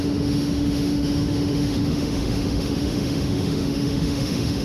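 Inside a car driving on a wet road in heavy rain: steady road and tyre noise with a constant low hum.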